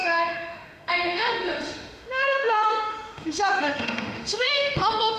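Speech only: a woman talking, giving instructions.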